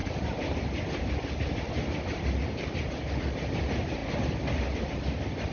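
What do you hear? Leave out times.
A passenger train running across a riveted steel truss bridge, heard from inside the carriage at the window: a steady rumble of wheels on the rails.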